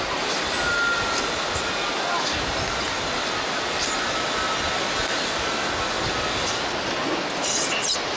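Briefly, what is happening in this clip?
Wheelchair rolling over the metal slat deck of a suspension bridge: a steady rolling noise.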